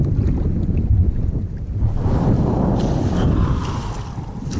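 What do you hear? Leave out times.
Wind rumbling on the microphone over water sloshing and knocks against a small boat as a pike is landed in a landing net and lifted aboard.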